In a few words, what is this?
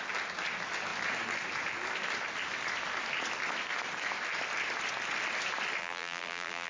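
applause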